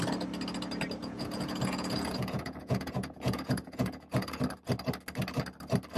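Sailboat cockpit winch being cranked with a winch handle, its pawls clicking rapidly, about four or five clicks a second from roughly three seconds in, as it hoists a person up the mast on the spinnaker halyard.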